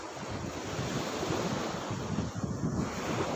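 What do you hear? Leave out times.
Lake waves breaking and washing onto the shore, with wind buffeting the microphone.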